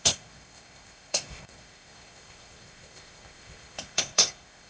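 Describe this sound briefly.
Sharp knocks.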